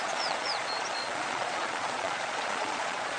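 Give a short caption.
Shallow forest stream running steadily over rocks.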